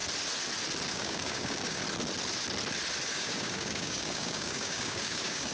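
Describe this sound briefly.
GCI wooden roller coaster train running at speed over its track, under loud, steady wind rushing over a phone microphone.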